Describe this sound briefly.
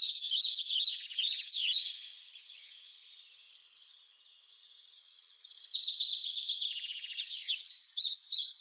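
A songbird singing.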